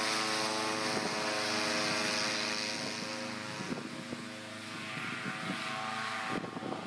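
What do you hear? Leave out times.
Paramotor engine driving its propeller at high power.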